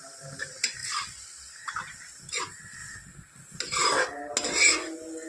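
A spatula and fork scraping and stirring thick curry in a metal kadhai: a few short scrapes, then a louder, longer stretch of scraping a little past the middle.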